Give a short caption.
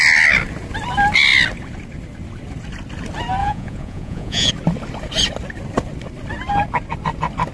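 Domestic geese honking on open water, a series of separate loud calls with pauses between them.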